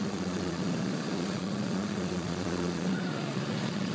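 Steady cruise drone of a Beech 18's twin radial engines and propellers, heard from inside the cabin.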